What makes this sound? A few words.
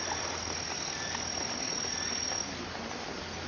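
insect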